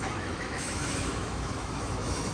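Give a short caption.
A vehicle engine running steadily, a low even rumble.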